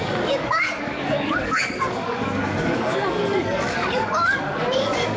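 Busy dining-room chatter with young children's excited high-pitched voices, short rising cries about a half and one and a half seconds in and again near the end.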